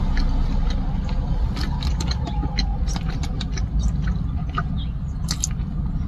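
A person chewing a sauced chicken nugget close to the microphone, with small wet mouth clicks and smacks scattered throughout and a couple of sharper clicks about two-thirds of the way through.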